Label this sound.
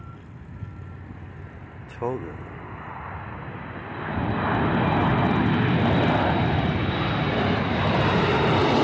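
reversing alarm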